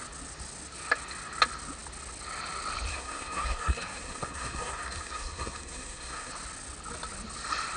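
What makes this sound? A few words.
water lapping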